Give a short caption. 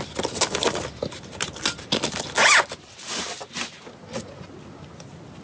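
Pens, a mechanical pencil and a small plastic lead case being handled and slotted into a fabric pencil case's elastic loops and mesh pocket: irregular light clicks and fabric rustling.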